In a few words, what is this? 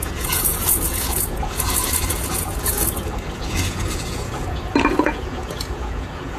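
gravel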